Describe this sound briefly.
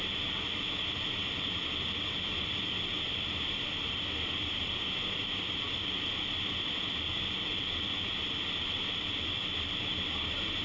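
Steady rush of air inside an indoor vertical wind tunnel, the fan-driven airflow blowing hard past the microphone without let-up.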